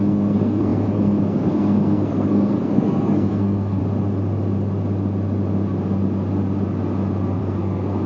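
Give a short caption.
Seaplane's piston engine and propeller running at takeoff power, heard from inside the cabin as a loud, steady drone.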